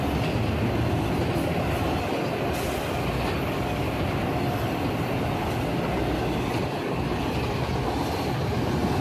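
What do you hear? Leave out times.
Intermodal freight train of truck trailers on flatcars rolling past close by: a steady loud rumble and clatter of steel wheels on the rails, with a few sharp clanks.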